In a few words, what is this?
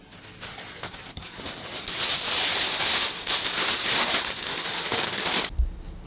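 plastic bag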